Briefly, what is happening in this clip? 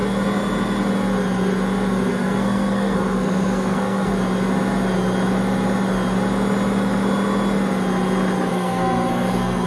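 Ankarsrum stand mixer running steadily, its motor turning the stainless bowl while the roller arm kneads whole-wheat bread dough: an even, unchanging hum.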